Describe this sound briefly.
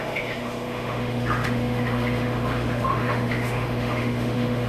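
Aquarium filter running.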